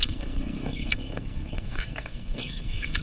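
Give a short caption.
Close-up chewing with many sharp, irregular crunches of crispy pork rind.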